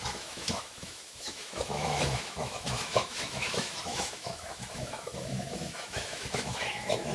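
Two pointers play-fighting, with low play growls a couple of times among continual scuffling and thumping of paws and bodies on blankets.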